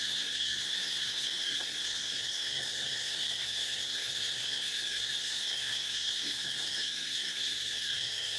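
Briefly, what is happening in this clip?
A steady, high-pitched insect chorus, with a few faint short calls beneath it.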